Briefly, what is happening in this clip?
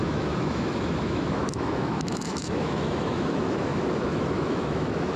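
Fast river current rushing over rocks, a steady even wash of water.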